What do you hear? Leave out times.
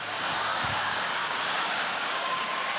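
Theatre audience laughing and applauding in a steady, loud wash of crowd noise.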